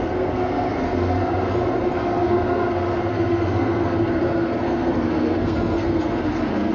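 Inside a U2 light rail car running through a tunnel: a steady rumble of wheels on rail with a constant motor whine, whose pitch drops slightly near the end.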